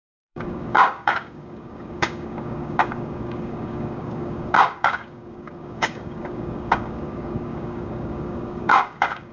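Antweight combat robot's pneumatic flipper firing three times, about four seconds apart, each a sharp snap followed quickly by a second knock, with lighter clicks in between over a steady low hum.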